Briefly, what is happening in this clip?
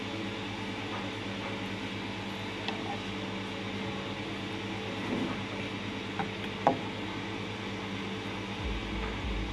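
Steady mechanical hum of a room appliance or fan, with a few light clinks of a fork and spoon against a bowl.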